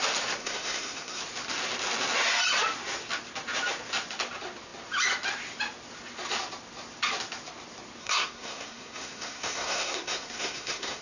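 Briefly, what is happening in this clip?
Latex twisting balloons squeaking and rubbing against each other as a balloon elephant is handled, with short squeaks of a marker pen drawing on the latex.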